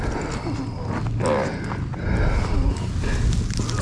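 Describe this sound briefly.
Footsteps and rustling through dry grass while a large blue catfish is carried along the bank, with a few short low grunts.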